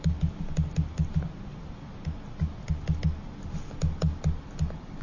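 Pen stylus tapping and scratching on a tablet's surface while writing words by hand: an irregular run of short, soft taps and clicks, several a second.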